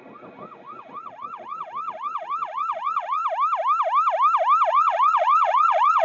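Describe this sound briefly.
Emergency-vehicle siren in a fast yelp, its pitch sweeping rapidly up and down over and over.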